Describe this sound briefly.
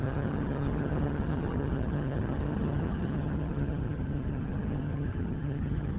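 Steady road and engine noise of a car driving through city traffic, a low rumble throughout.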